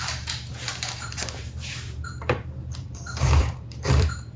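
Tools and a cordless drill-driver being handled on a cloth-covered bench: a string of light clicks and rattles, then two dull thumps about three and a half and four seconds in. The drill's motor is not run.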